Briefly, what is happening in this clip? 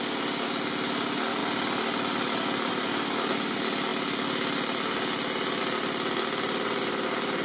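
Toyan FS-S100 single-cylinder, single-overhead-cam four-stroke nitro model engine running in an RC crawler.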